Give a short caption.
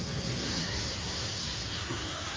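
Oxy-fuel cutting torch hissing steadily while it burns through a steel bracket on a truck chassis, with a low rumble underneath.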